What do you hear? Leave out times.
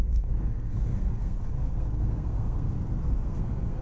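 Steady low rumble of road and engine noise heard from inside a moving car, with a hiss swelling briefly a couple of times.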